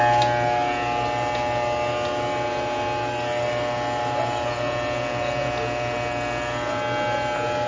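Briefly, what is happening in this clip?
Wahl Designer electromagnetic hair clippers running with a steady buzz while cutting hair.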